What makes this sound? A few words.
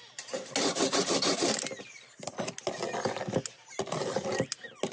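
brayer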